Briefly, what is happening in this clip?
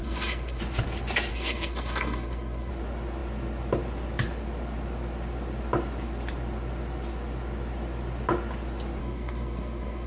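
Kitchen knife cutting through a block of tofu.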